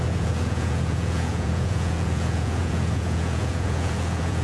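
Steady drone of a motorboat engine running at constant speed, with water rushing past the hull and wind buffeting the microphone.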